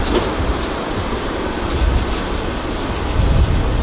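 A large bamboo-handled ink brush swishing across butcher paper in several short strokes, over a steady low rumble.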